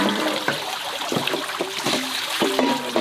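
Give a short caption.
Water running and splashing steadily, as from a tap or poured water, with short pitched sounds scattered over it.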